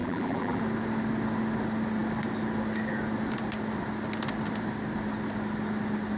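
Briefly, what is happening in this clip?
A car driving steadily on a wet road, heard from inside the cabin: a steady engine hum under a constant hiss of tyres and rain.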